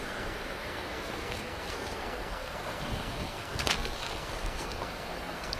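Steady rushing of creek water, with a short clatter a little after halfway.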